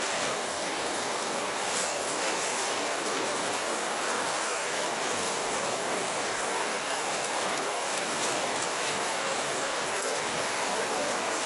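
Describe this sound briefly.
Steady, even hiss of flowing stream water, with a small cascade upstream, and a few faint ticks.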